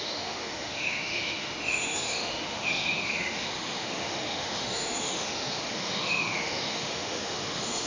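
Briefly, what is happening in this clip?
Many birds chirping and calling over a steady background hiss.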